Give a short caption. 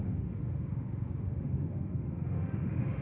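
Motorcycle running while being ridden, with wind rushing over the microphone.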